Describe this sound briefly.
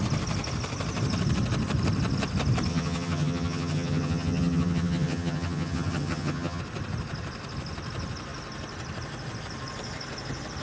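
Radio-controlled ornithopter's motor and wing-flapping drive whining high and wavering in pitch as it flies overhead, over gusty wind rumbling on the microphone.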